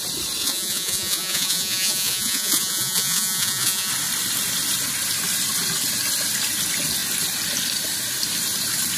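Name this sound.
water tap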